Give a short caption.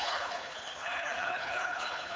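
Basketball dribbled on a hardwood gym floor, with a crowd chanting in long held calls that echo in the hall.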